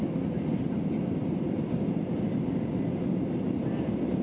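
Steady cabin noise of an Airbus A320-232 in flight: the deep, even rumble of its IAE V2500 engines and the airflow, heard inside the cabin from a window seat over the wing.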